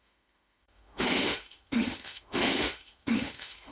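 Close-miked mouth sounds from a person eating: a quick run of loud, breathy puffs, each under half a second, starting about a second in.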